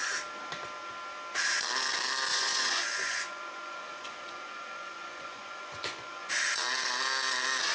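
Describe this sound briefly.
MIG welder spot-welding aluminium.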